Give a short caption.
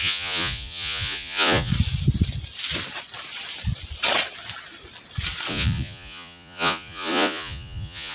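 Long-handled garden tool scraping and scooping wood ash in a metal wheelbarrow, with irregular scrapes and knocks throughout.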